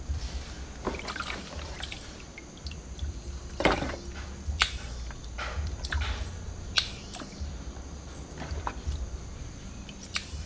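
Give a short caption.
Hands washing vegetable stalks in a plastic basin of water: splashing, sloshing and dripping, with a few sharp clicks along the way.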